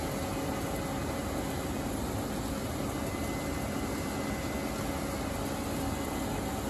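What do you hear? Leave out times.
Case IH 8230 combine running steadily.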